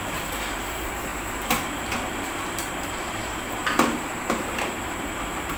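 Scattered light clicks and knocks of hard plastic parts of a model truck's cab being handled and fitted, the sharpest knock about four seconds in, over a steady hiss.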